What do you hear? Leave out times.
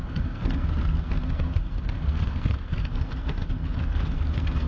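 Kawasaki Vulcan 900 LT's V-twin engine running steadily at highway cruising speed, mixed with constant wind rush and road noise.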